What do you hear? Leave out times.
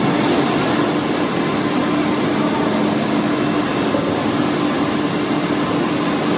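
Kärcher IVR-L 65/12-1 Tc industrial wet-and-dry vacuum cleaner running steadily, a constant whooshing hum with a low tone under it and a few faint clicks from handling.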